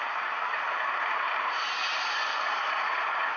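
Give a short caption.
Sound decoder in a Bachmann OO-gauge Class 37 model playing a recorded unrefurbished Class 37 English Electric diesel engine running, through the model's small speakers. A steady rattling engine sound.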